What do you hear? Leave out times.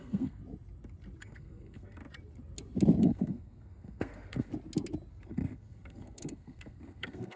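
Metal hand tools clinking and knocking against the engine as the timing belt idler pulley bolt is undone with a 16 mm socket and the idler pulley slid out. The clicks are scattered and irregular, with one louder thud early on.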